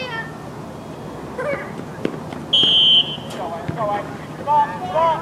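A referee's whistle blows one short, steady blast about two and a half seconds in, signalling the restart of play after a stoppage. Players and spectators shout briefly around it.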